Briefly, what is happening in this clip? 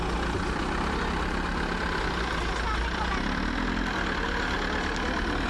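Diesel engine of a JCB SiteMaster backhoe loader running steadily near idle.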